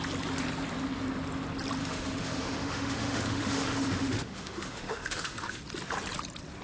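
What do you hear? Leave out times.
Small boat motor running steadily at one pitch, with water and rustle noise over it.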